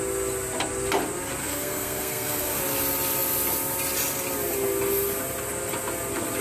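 Hydraulic scrap grapple crane at work: a steady machine whine that shifts pitch every second or two as the boom and grab move, with a few sharp clanks of the steel grab, the loudest about half a second in.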